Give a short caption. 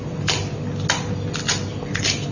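Kitchen knife slicing okra pods into small rounds, the blade tapping on a ceramic plate.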